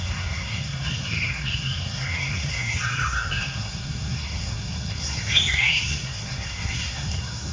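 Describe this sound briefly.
Birds chirping in short, high calls scattered throughout, some sliding down in pitch, over a steady high insect drone and a steady low rumble.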